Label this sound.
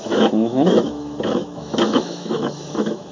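scraping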